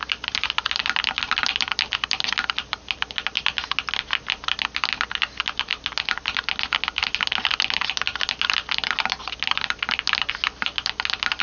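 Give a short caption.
Typing on a Monstargear Sangeo60 custom mechanical keyboard with an aluminium plate, lubed 55 g Durock POM linear switches and PBT keycaps.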